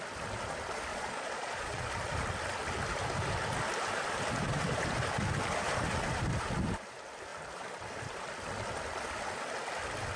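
Fast floodwater of a flood-swollen river rushing past, a steady dense water noise that swells louder toward the middle and drops off abruptly about six and a half seconds in.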